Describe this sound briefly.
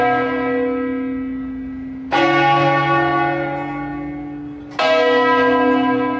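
Church bells from a five-bell peal in B, swung mouth-up in the belfry and rung in concert. About ten single strokes come at an uneven, unhurried pace on bells of different pitch, each ringing out and fading before the next.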